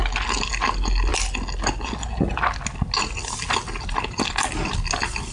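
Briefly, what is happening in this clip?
Close-miked eating sounds: wet chewing, lip smacking and slurping of saucy spicy Buldak fire noodles, a dense run of small irregular clicks and squelches.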